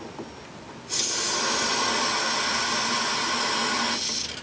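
Aerosol can of engine storage spray hissing steadily for about three seconds, starting about a second in and tailing off near the end, as it is sprayed through the spark plug hole into a lawn mower engine's cylinder to coat it for winter storage.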